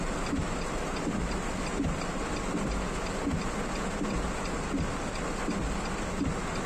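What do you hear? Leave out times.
Heavy rain falling on a moving car's roof and windshield, heard from inside the cabin as a steady hiss over a low hum.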